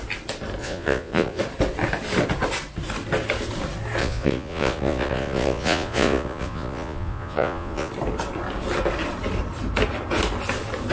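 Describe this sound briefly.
Cardboard packaging being handled and opened, with scattered clicks and rustles.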